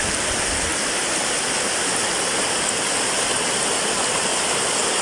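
Shallow river running over stones and small riffles: a steady rush of water.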